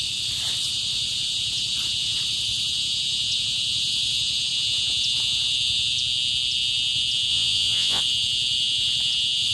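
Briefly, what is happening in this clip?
Steady, high-pitched chorus of insects droning without a break.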